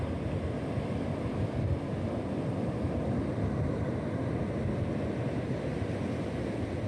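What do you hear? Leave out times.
Sea surf breaking and washing up a sandy beach: a steady, even rush of water.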